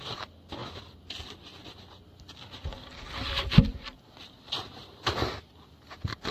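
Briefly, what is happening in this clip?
Boots crunching in snow with scattered knocks and scrapes as a heavy cut log section is handled and stood on end.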